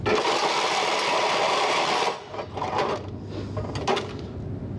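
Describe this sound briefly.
A power tool cutting through metal in two long runs while an AC condensing unit is dismantled.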